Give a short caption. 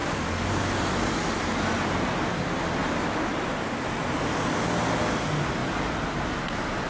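Low, steady engine rumble under an even haze of outdoor noise.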